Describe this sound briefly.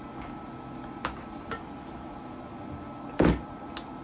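Scattered clicks and knocks of Viking Arm cabinet installation kit parts being handled and set down on a workbench.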